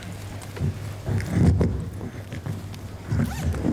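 A clip-on lapel microphone being handled and repositioned at a shirt collar: loud rubbing and bumping of fingers and fabric against the mic, in uneven spells, loudest a little before halfway.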